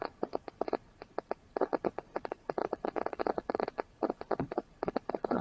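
Rubber fatbike inner tube being handled and rubbed in the hands, giving an irregular run of small clicks and crackles.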